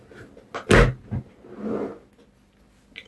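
A few knocks from handling on a desk: a sharp knock about a second in, much louder than the lighter knocks just before and after it, then a soft rustle.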